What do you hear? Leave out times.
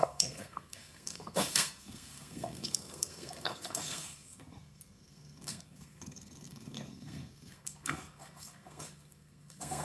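Bulldog playing with rubber chew toys, growling and grunting low and steadily as it mouths them, with scattered knocks and clatters of the toys against the parquet floor.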